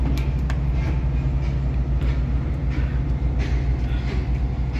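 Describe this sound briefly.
A vehicle engine running steadily with a deep drone, with scattered knocks and rattles over it.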